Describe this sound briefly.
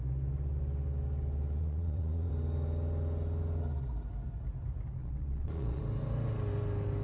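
Turbocharged 2.5-litre flat-four of a 2005 Subaru Forester XT with a VF39 turbo, heard from inside the cabin, pulling through the gears. Its note rises and drops several times between shifts, with the GrimmSpeed bypass valve venting boost as the throttle closes.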